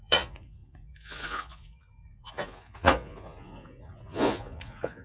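About half a dozen short crunches, rustles and knocks close to the microphone while crisp fried food is handled; the sharpest come about a third of a second in and about three seconds in.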